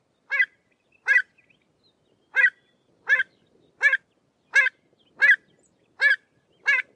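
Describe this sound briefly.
Pied avocet calling.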